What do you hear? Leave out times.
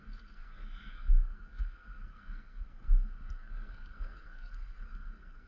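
Light metallic clinking of a lineman's pole-climbing strap hardware, its hooks and carabiner, as the strap is worked around a wooden utility pole.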